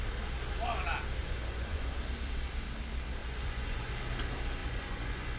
立功社區, East Dist., Hsinchu City - Site construction sound
Site construction sound, traffic sound, Next to the old community, Binaural recordings, Sony PCM D100+ Soundman OKM II